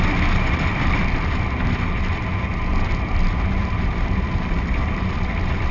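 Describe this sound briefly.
Supercharged 426 cubic-inch stroker Hemi V8 of a 2009 Dodge Challenger SRT8, heard from low beside the rear wheel. It idles with a couple of short blips.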